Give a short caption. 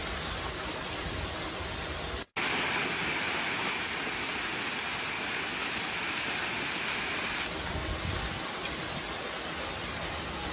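A hailstorm: hail and heavy rain driven by strong wind, a dense, steady noise with no let-up. It is broken by three brief dropouts.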